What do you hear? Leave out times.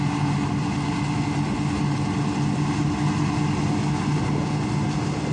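Engine of a self-propelled celery harvester, a converted bean puller, running steadily under load as it works along the row.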